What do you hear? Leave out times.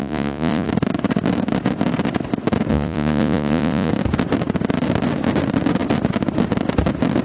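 Aerial firework shells bursting in a dense, unbroken barrage of rapid bangs.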